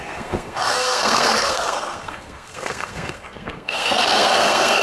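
Makita MUC101D 18V cordless handy chainsaw, run in two short bursts: the motor whines up and the chain cuts through small branches, first about a second in and again near the end.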